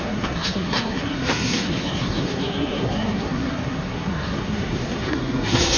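Water poured from a glass measuring cup onto a potted plant's soil, faint over a steady low outdoor rumble. A few soft clicks and a short hiss come early on, with another brief hiss near the end.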